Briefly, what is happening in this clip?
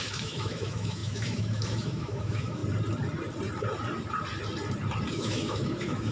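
Water running steadily from a tap into a plastic bucket.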